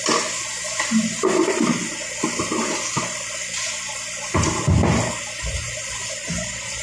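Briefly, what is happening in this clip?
Minced chicken sizzling steadily as it sautés in a frying pan on a gas burner, with a few knocks and scrapes of a utensil against the pan.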